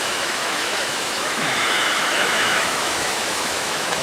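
Steady, even hiss of outdoor background noise with no distinct event; it swells slightly around the middle.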